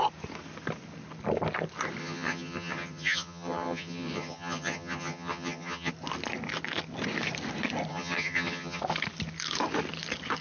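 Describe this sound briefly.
Close-miked chewing of soft Victoria sponge cake, with steady wet mouth clicks and smacks.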